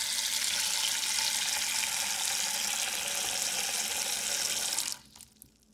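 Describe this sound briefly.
Sink faucet turned on and running in a steady full stream.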